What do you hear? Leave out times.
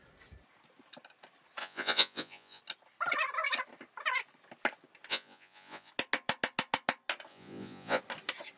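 Steel tyre levers clicking and scraping against a rusty steel wheel rim as an old tractor tyre's bead is levered off in small bites, with several quick runs of sharp clicks.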